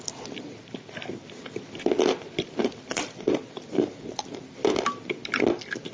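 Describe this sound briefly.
Someone bites and chews crunchy chunks of edible Ural clay close to the microphone.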